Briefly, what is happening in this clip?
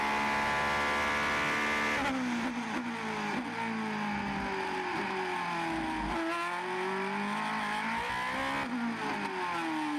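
A GP2 car's Mecachrome V8 engine, heard from onboard. It holds high revs.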